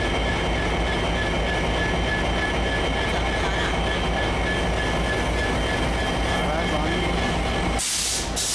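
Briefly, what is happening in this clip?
An Amtrak diesel passenger train running alongside a station platform.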